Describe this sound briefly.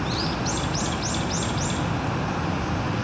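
Steady rushing background noise.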